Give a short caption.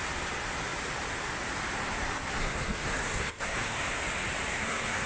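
Typhoon-force wind and rain rushing through palm and banana trees in a dense, steady noise.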